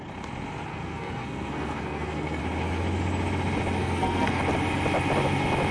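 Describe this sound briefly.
Detroit Diesel Series 60 engine of a 2003 MCI D4500 coach, heard from inside the moving bus.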